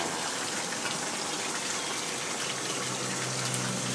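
Steady running water from a garden koi pond, an even splashing rush. A faint low hum joins it about three seconds in.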